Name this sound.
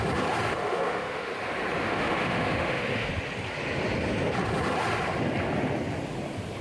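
ocean waves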